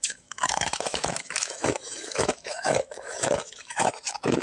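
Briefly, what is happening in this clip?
Thin sheets of ice crackling and snapping as they are broken apart by hand: a steady run of sharp clicks.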